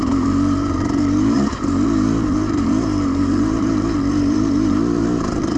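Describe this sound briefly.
Beta Xtrainer 300 two-stroke enduro motorcycle engine running under load.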